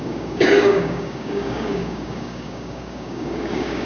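A single loud cough about half a second in, with a brief voiced tail, over low room noise.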